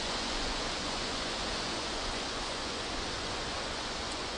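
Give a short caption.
Steady, even rushing outdoor ambience with no distinct events, the kind of noise made by wind in the trees, running water or light rain.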